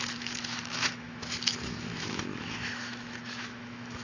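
Irregular rustling and crackling with scattered sharp clicks, over a steady low electrical hum.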